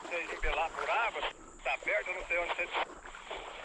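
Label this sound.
radio voice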